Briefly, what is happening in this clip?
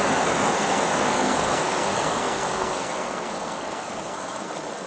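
John Deere tractor engine and its towed multi-deck rotary mower cutting turf, a steady dense engine-and-blade noise. It fades as the machine draws away.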